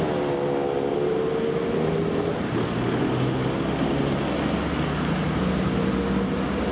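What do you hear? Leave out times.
Translohr rubber-tyred tram running.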